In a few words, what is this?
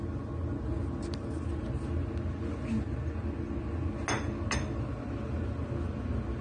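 plate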